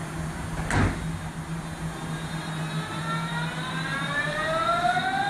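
Berlin S-Bahn electric train pulling away: after a sharp knock about half a second in, its traction motors start a whine of several tones that rises in pitch as it accelerates and then levels off near the end, over a steady low hum.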